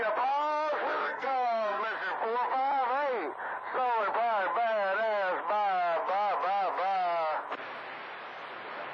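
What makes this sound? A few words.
CB radio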